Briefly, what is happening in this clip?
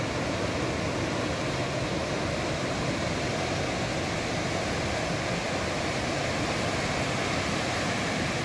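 Steady rush of breaking surf and whitewater, with a low rumble underneath.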